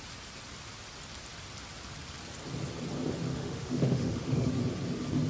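Amiga demo soundtrack opening with a storm effect: a rain-like hiss fades in, and a low thunder-like rumble with a deep hum swells from about halfway in.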